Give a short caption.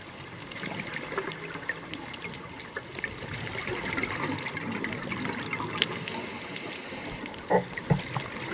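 Underwater sound through a dive camera's housing.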